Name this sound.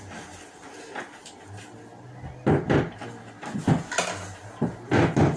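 wall rubbing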